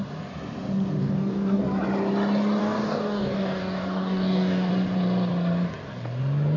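Off-road 4x4 SUV engine revving hard at steady high revs while its wheels churn through deep mud and water; about six seconds in the revs drop, then climb back up.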